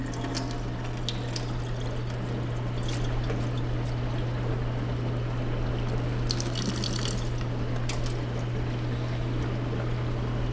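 Cloudy rinse water from washing rice being poured out of a glass measuring cup into a stainless steel sink, splashing toward the drain, over a steady low hum.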